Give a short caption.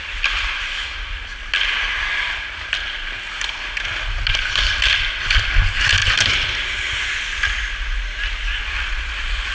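Ice hockey skates carving and scraping on rink ice, with sharp clacks of sticks and puck scattered throughout.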